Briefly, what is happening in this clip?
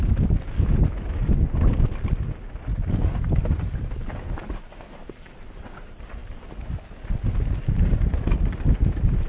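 Wind buffeting the microphone of a camera on a mountain bike riding fast down a dirt trail, in gusty surges, with knocks and rattles as the bike goes over the bumps.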